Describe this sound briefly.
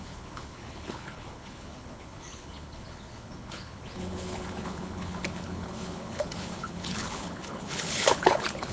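Liquid trickling and pouring.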